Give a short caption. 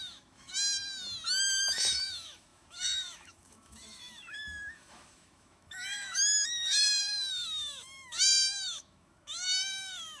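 A litter of young kittens mewing over and over, several at once.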